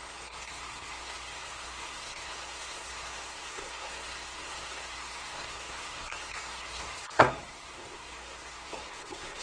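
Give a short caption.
Ground beef and onions sizzling steadily in a frying pan, with several sharp clicks and knocks.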